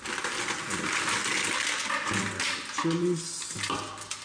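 Fresh garlic going into a large metal stockpot of seared beef and onions: a run of clattering and rattling as the cloves hit the pot, with a couple of sharper clinks near the end.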